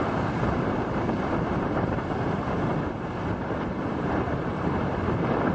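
Wind buffeting the microphone over the steady wash of small surf breaking on a sandy beach.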